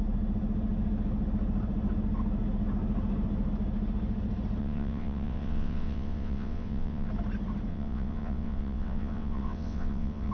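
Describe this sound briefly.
Diesel engine of a Peterbilt 389 semi truck idling steadily, an even low drone heard from inside the cab.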